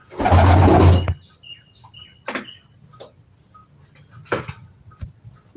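Domestic pigeon cooing loudly close by for about a second, followed by a few faint short high chirps and soft taps.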